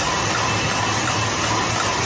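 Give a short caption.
Bottled-water filling and labeling line running: conveyors and a rotary OPP labeling machine give a steady mechanical hum with a low drone, faint whining tones and light regular ticking.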